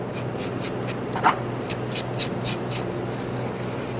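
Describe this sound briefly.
A small brush scrubbing a rusty T-handle tap wrench, to work off rust loosened by a vinegar soak.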